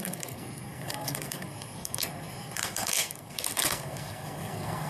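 Thin clear plastic protective film crinkling as it is peeled off a welding helmet's viewing lens and handled. Scattered sharp crackles, loudest in a cluster about three to four seconds in.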